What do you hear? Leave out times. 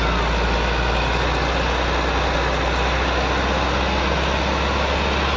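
Bull Power 585 tractor's 85 hp diesel engine running steadily, with voices murmuring faintly underneath.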